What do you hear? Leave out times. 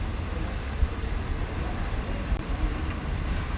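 Freight train of Ferromex boxcars rolling past at close range: a steady, heavy rumble of wheels on rail.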